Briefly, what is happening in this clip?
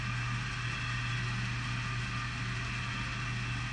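Fish stocking truck idling, a steady low engine hum that holds evenly throughout.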